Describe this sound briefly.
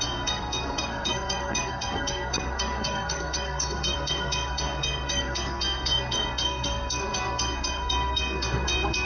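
Safetran mechanical crossing bell ringing steadily with rapid, evenly spaced strikes at an active level crossing.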